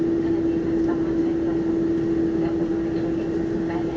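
Steady cabin drone inside a taxiing Boeing 747-400, from the engines at taxi power and the cabin air, with one constant humming tone running through it.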